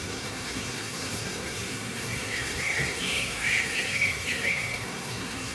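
A bird chirping a brief run of quick, sliding notes over a steady background hiss.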